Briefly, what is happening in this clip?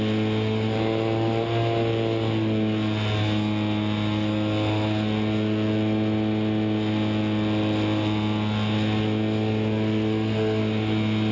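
HobbyZone Super Cub's electric motor and propeller running steadily under power, picked up by a camera mounted on the plane itself.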